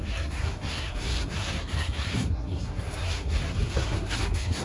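A cloth rubbing back and forth in repeated strokes over the painted tailgate panel of a VW Golf Mk2's licence-plate recess, wiping the surface dry after an alcohol clean.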